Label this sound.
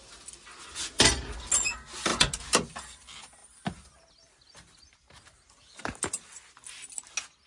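backhoe loader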